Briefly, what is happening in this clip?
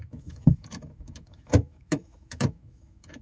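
Hand ratchet with a 10 mm socket tightening the tail light housing's nuts.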